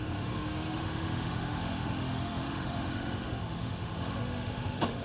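Honda side-by-side UTV engine idling steadily, its pitch wavering slightly, with one sharp click near the end.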